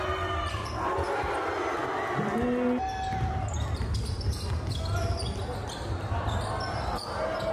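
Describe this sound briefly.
Basketball game sound in a gym: sneakers squeaking on the hardwood floor, the ball bouncing, and crowd voices echoing in the hall.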